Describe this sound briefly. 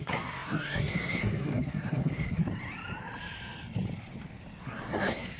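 R/C monster truck's motor whining, rising and falling as the throttle is worked through jumps, with its tyres churning on dirt. A couple of thumps come as it lands.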